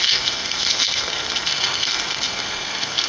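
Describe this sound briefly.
A blacktail deer moving through dry leaf litter and brush.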